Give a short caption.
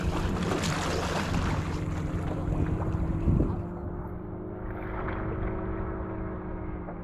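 Propeller engine of a small home-built light sport seaplane flying low over the water: a steady drone whose pitch bends up and down a little as it moves.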